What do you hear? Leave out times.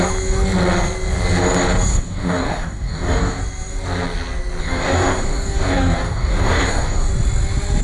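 Electric 450-size RC helicopter (HK450GT) flying aerobatics overhead.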